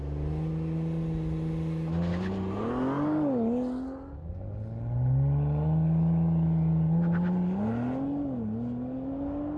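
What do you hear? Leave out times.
Audi RS 4 Avant Competition Plus's twin-turbo V6 under hard acceleration in two runs, its note climbing through the gears with a quick drop in pitch at each upshift.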